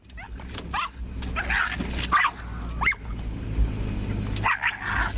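A miniature pinscher barking and yipping in a string of short, sharp calls at the roadside trees, over the steady low rumble of the moving vehicle it rides in.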